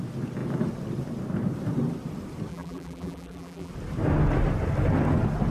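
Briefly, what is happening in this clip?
Thunderstorm.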